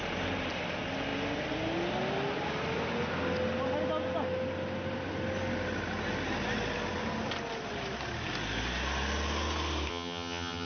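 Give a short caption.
SUV engine revving hard under load while being driven through deep mud.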